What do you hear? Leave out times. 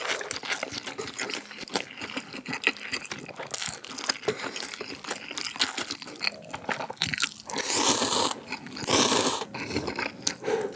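Close-miked eating sounds of spicy cup ramen.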